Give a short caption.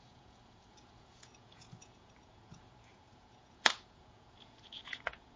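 Scattered light clicks and taps of small objects being handled on a workbench.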